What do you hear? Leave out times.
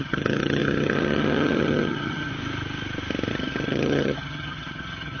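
Quad (ATV) engine running steadily as it rides a rough, muddy trail.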